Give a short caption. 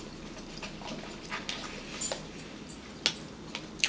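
Scattered short clicks and small noises of people eating at a table: a fork tapping on a plate and bowl, with chewing in between.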